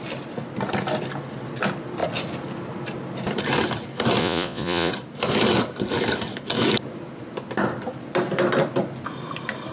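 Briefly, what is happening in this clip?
Kitchen knife chopping food on a cutting board: irregular sharp knocks.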